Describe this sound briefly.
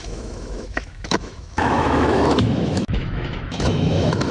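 Skateboard wheels rolling over concrete and skatepark ramps, with a few sharp clacks of the board.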